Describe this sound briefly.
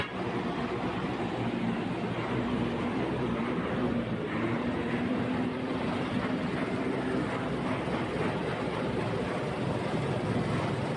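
Motor vehicle engines running steadily in traffic.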